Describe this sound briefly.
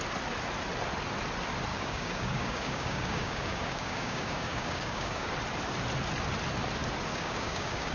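Steady, even hiss of falling rain, with a few faint ticks over it.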